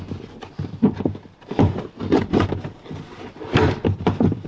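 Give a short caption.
Carpeted side trim panel in a BMW E34's boot being pulled loose by hand: irregular rustling and scraping of the lining, with repeated knocks as the panel flexes against the body.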